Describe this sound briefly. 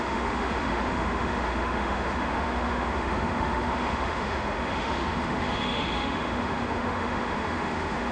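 Class 67 diesel-electric locomotive running slowly into the station hauling its coaches, its engine making a steady hum, while the wheels squeal intermittently on the curved pointwork, in short high squeals several times.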